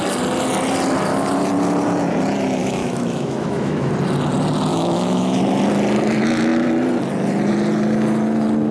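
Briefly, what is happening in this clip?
A field of short-track race trucks running at racing speed, several engines at once rising and falling in pitch as the trucks pass and accelerate through the turns.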